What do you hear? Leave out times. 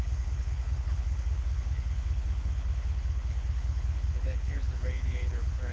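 A 2014 Ford SVT Raptor's 6.2-litre V8 idling with a steady low rumble.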